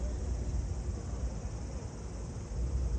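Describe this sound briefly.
City street ambience: a steady high buzz of summer cicadas over a low rumble of traffic.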